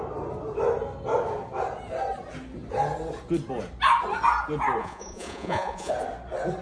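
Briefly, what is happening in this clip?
Dogs in shelter kennels barking and yipping, with indistinct voices in the background.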